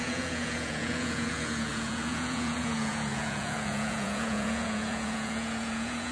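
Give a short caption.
Pro Stock pulling tractor's turbocharged diesel engine, a modified New Holland T8, at full throttle hauling a weight-transfer sled.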